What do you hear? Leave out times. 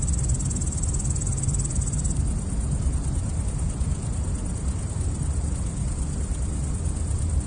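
Insects, crickets or grasshoppers, chirping outdoors in a steady, very high-pitched rapid trill.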